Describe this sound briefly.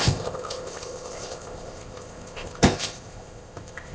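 Wooden spatula stirring stewed goat meat in an open aluminium pressure cooker over a soft hiss.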